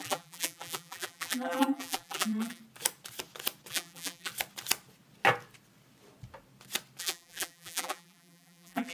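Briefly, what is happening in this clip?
A tarot deck shuffled by hand.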